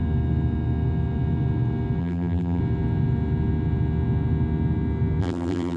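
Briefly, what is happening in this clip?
Boeing 737 airliner's jet engines heard loud from inside the cabin.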